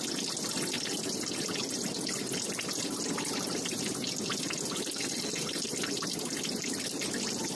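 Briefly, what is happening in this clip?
Steady dripping of many small water drops, a dense and unbroken patter of tiny ticks.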